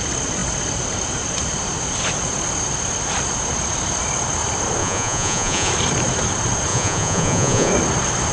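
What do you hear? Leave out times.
Insects trilling in tall grass: one steady, high-pitched trill throughout.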